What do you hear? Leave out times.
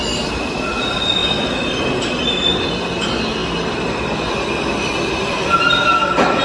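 New York City subway E train approaching through the tunnel and running into the station, with a steady rumble.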